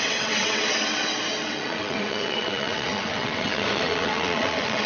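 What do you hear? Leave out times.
Double-stack intermodal freight train rolling past: a steady rumble of steel wheels on rail, with thin, high wheel squeals coming and going.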